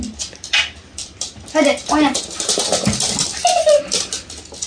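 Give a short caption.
Chihuahuas at play: a few short whimpers falling in pitch, over many light, scattered clicks of claws on a laminate floor.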